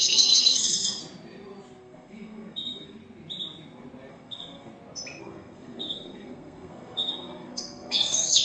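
Caged European goldfinch singing. A fast twittering phrase comes first, then a run of short single notes about one every 0.7 seconds, and another brief twittering phrase near the end.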